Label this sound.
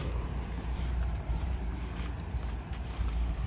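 footsteps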